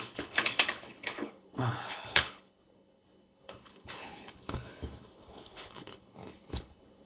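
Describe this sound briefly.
Clear plastic wrapping crinkled and torn off a paper pad.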